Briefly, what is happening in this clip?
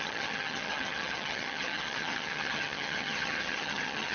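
Band sawmill running steadily, its band-saw blade sawing a teak log.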